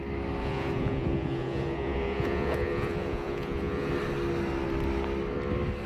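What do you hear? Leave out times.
Motorboat engine running steadily at cruising speed, holding an even pitch, over the rush and splash of the hull's bow wave and spray alongside.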